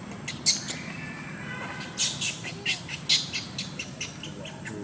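Short, high-pitched chirps and squeaks at irregular intervals, with one falling squeal about one and a half seconds in.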